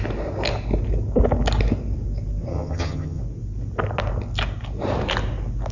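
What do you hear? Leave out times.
Close-miked chewing of soft idli soaked in sambar: wet, irregular mouth clicks and smacks.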